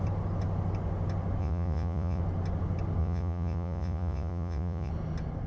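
Steady low engine and road drone heard from inside a vehicle's cab, with the turn-signal indicator ticking evenly, about three ticks a second, as the vehicle approaches a turn.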